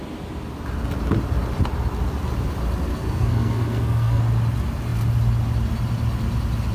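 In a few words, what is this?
car hood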